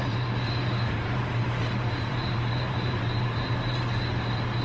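A steady mechanical hum with a thin high whine and a hiss over it. About a quarter second in, a pat of butter lands in an empty nonstick frying pan with a light tap.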